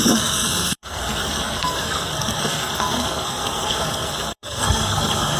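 Sliced onions sizzling in hot mustard oil in a clay handi, stirred with a wooden spatula. The steady sizzle cuts out completely for a split second twice, about half a second in and near the end.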